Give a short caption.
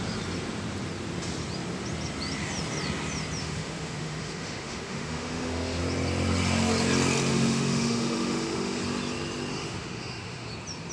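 White-eyes (pleci) giving quick, high, thin chirps again and again.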